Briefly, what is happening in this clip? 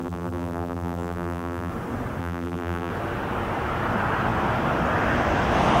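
Steady outdoor background rumble.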